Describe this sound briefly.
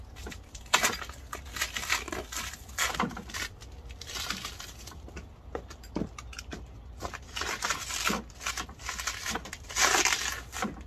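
Plastic and paper packing material crinkling and tearing as it is pulled off a new walk-behind lawn mower's handle, with scattered clicks and knocks from handling the parts. The sounds come in irregular bursts.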